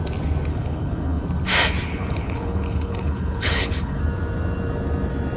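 A frightened woman's sharp, gasping breaths, three quick inhales about two seconds apart, over a steady low rumble.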